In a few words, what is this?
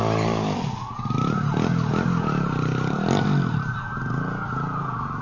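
siren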